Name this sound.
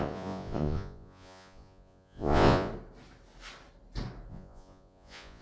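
fridge freezer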